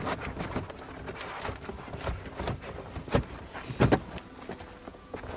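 Reflective window shades being handled and fitted into a minivan's windows: rustling and crinkling of the foil material, with irregular knocks and taps as they are pressed into the frames, the loudest a little past halfway.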